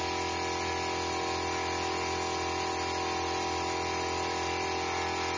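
A steady mechanical hum with several constant tones and a faint high whine, unchanging in level.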